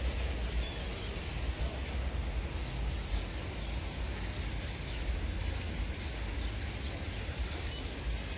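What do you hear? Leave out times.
Steady outdoor background noise: a low rumble with a faint high whine, and an occasional faint short chirp.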